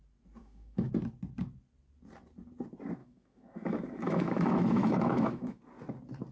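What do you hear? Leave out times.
Hard plastic toy case and its toy doctor-kit pieces handled by hand.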